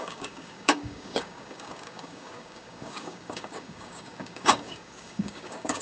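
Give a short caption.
A small flat-blade screwdriver prying and scraping the glued surround gasket off a speaker's metal basket rim: faint, irregular clicks and short scrapes, a few sharper ticks among them. The gasket is coming away easily from its low-strength glue.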